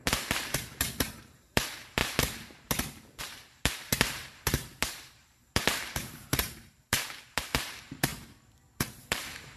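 Consumer aerial fireworks bursting overhead: a fast, uneven string of sharp bangs, about three a second, with a few brief gaps.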